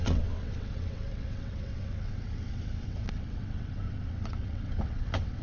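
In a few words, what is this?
car engine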